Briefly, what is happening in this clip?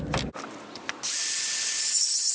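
A few handling clicks over a low rumble.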